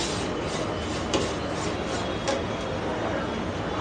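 Wooden spatula stirring a dry, crumbly khoya and coconut mixture in a nonstick frying pan: soft scraping with a couple of light taps, over a steady faint hiss.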